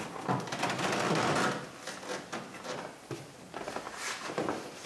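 Door trim panel of a 1965 Pontiac GTO being pressed and worked into place against the door and up into its window molding: a series of rustles, scrapes and light knocks, quieter in the second half.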